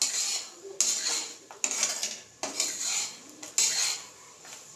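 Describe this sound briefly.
Steel spatula scraping and clinking against a metal kadhai while stirring makhana (puffed fox nuts) to coat them in melted jaggery syrup.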